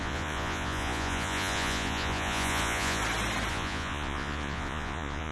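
Steady street traffic noise, a vehicle passing and swelling louder about halfway through, with tyres on a wet road.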